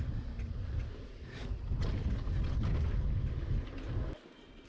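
Wind buffeting the rider's camera microphone over the rolling rumble of mountain bike tyres on a dirt trail, with scattered rattles and knocks from the bike over bumps. It cuts off suddenly about three and a half seconds in.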